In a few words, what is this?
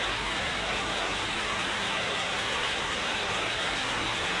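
FPV drone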